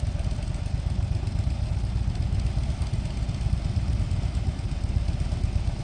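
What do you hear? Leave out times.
Motorcycle engines idling: a steady low rumble.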